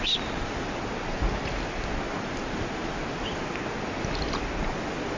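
A man drinking from a ceramic mug near a microphone: one short, sharp sip sound just after the start, then faint small sounds, over a steady hiss.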